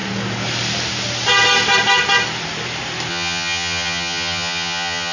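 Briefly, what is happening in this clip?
Raw meat sizzling steadily as it is dropped into a giant pot of hot ghee and fried onions.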